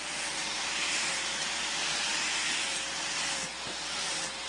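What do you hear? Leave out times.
A handheld grinder running against steel tubing: a steady hissing grind with the motor's faint hum beneath, dipping briefly a few times as the pressure on the metal eases.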